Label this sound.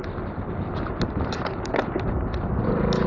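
motorcycle engine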